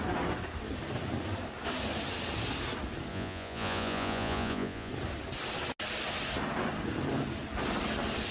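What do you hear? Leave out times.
Carpet extraction wand working across carpet: a steady rush of vacuum suction.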